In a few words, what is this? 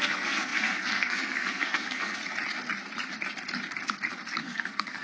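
applause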